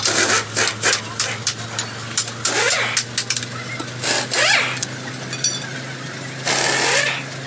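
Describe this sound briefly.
Hand tools clinking, knocking and scraping on the steel pinion assembly of a truck differential held in a vise, with a wrench on a long pipe extension. A steady low machine hum runs underneath.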